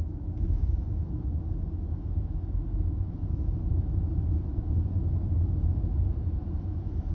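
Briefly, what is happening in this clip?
Low, steady road and engine noise of a Toyota car driving, heard from inside its cabin.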